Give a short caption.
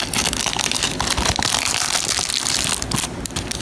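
Plastic shrink-wrap crinkling and tearing as it is pulled off a Blu-ray case by hand.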